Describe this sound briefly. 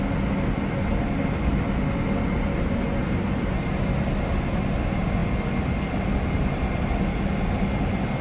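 Steady rush of cabin air conditioning inside a Boeing 777-300ER before departure, with a low hum and a thin high whine under it.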